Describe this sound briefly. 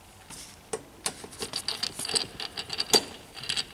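A screwdriver turning screws out of a laser printer's sheet-metal rear panel: stretches of scraping, clicking and squeaking as each screw is backed out, with quiet gaps between screws.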